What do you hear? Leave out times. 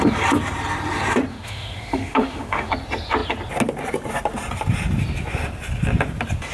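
Wooden boards and a jigsaw being handled on a wooden work table: irregular knocks and clatter in clusters.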